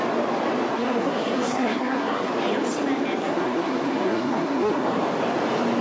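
Steady hum of an N700-series Shinkansen train standing at a station platform, its equipment running, with an even level throughout.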